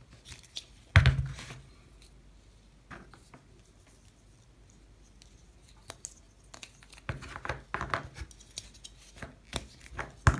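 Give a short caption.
Plastic Play-Doh cans, caps and stand handled by hand: scattered clicks, knocks and scrapes.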